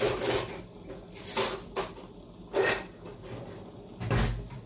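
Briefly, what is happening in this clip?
Kitchen knocks and clatter from things being handled.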